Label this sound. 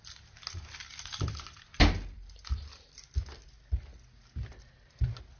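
footsteps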